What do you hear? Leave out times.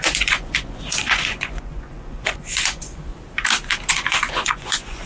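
Soft butter bread heaped with shredded cheddar being torn apart by hand: an irregular run of crackles and rustles.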